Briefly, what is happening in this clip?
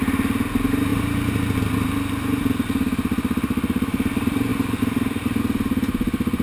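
Motorcycle engine heard from the rider's position. It runs steadily at cruising speed with wind rush.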